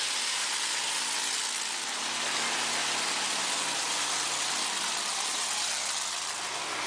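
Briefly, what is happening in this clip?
Monster trucks' supercharged V8 engines running loud as the trucks drive past one after another.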